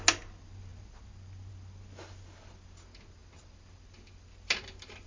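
Sentinel 400TV tube television chassis humming steadily while running on a variac at about 75 volts. Two sharp clicks come just after the start and another about four and a half seconds in.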